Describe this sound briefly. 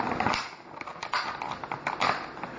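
Scissors and plastic toy packaging being worked by hand to cut a figure free of its string: a run of small clicks and snaps.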